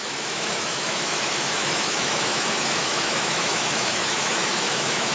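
Steady, even hiss with no distinct events, slightly quieter for a moment at the very start.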